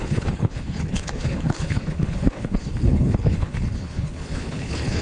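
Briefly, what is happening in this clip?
Mountain bike ridden fast over a rough dirt and gravel track: tyres running over the ground and the bike knocking and rattling over bumps, with wind buffeting the microphone.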